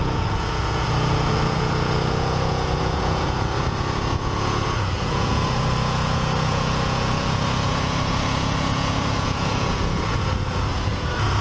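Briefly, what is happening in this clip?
Motorcycle engine heard on the move, its pitch rising and falling as it accelerates and backs off through bends, over steady wind and road rush.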